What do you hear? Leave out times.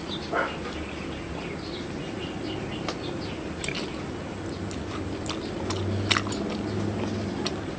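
Close-up mouth sounds of a person eating chewy spicy instant noodles: drawing strands in and chewing, with many short wet clicks and smacks.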